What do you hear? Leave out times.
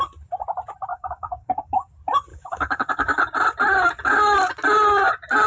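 A rail calling.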